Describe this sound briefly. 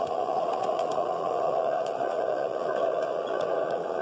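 O scale model diesel locomotive, an EMD F-unit, rolling past on the layout with a steady rushing noise and no distinct engine beat.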